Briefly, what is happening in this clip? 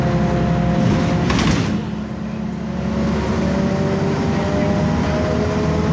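Rear differential of a BMC Belde 285CB city bus whining loudly from inside the cabin, over the low drone of its diesel engine. The whine rises in pitch as the bus picks up speed, holds.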